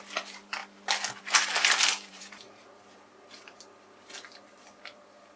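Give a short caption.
Wire balloon whisk beating batter in a glass bowl: quick clicking strokes.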